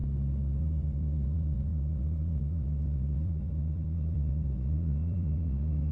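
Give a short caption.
Turboprop airliner in flight, heard from inside the cabin beside the propeller: a loud, steady engine and propeller drone with a deep, even hum.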